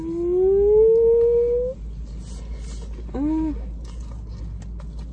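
A person humming through a mouthful of food: one long 'mmm' rising in pitch for about two seconds, then a short 'mm' that rises and falls about three and a half seconds in.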